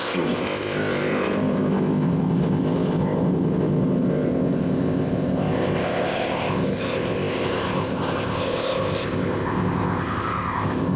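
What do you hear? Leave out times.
Yamaha Vixion single-cylinder four-stroke motorcycle engines revving, their pitch sweeping up and down over and over, with more than one bike revving at once at times.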